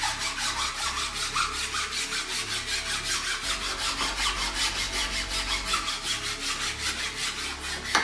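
Flat metal file rasping back and forth in a slot cut in plywood, smoothing the slot's walls in rapid, even strokes, with a sharp knock near the end.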